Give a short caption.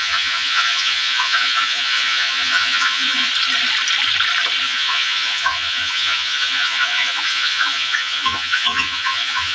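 Spring rolls frying in hot oil in a pan: a steady sizzle.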